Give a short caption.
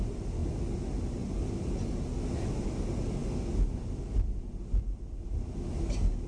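Cabin noise inside a Boeing 737-500 taxiing: a steady low rumble and hum from its CFM56-3 turbofan engines and the airframe.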